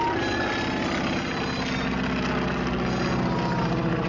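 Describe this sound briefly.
Boeing P-26 Peashooter's Pratt & Whitney Wasp radial engine running steadily on a flyby, a continuous propeller-plane drone.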